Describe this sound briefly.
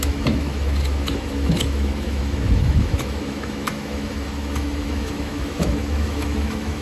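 Farrier's hand tools working a horse's hoof on a hoof stand.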